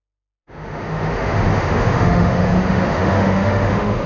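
Silence, then about two-thirds of a second in, a heavy recovery truck's diesel engine cuts in suddenly, running steadily as it tows a truck behind it.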